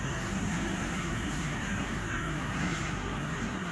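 Tyne and Wear Metro train running, heard from inside the carriage: a steady low traction hum over the rumble of wheels on the rails.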